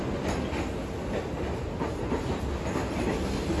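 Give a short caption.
R46 subway train entering the station: a heavy steady rumble with the wheels clicking over rail joints, loudest as the cars run past.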